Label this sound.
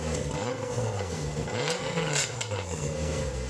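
car engine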